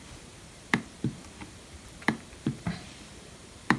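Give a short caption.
An HP EliteBook 840 G5 laptop's touchpad being pressed down and released again and again, a string of sharp mechanical clicks, often in close pairs. The pad clicks easily near its bottom edge but gets harder to press toward the top.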